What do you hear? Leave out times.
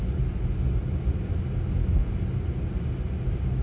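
Steady low rumble of a Ford Fiesta's engine and tyres, heard from inside the cabin while driving along a city road.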